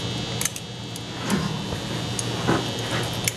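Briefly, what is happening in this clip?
Scattered sharp metal clicks and taps of hand tools working on the aluminium housing of an old Hutchens sander being taken apart, over a steady high-pitched whine and low hum.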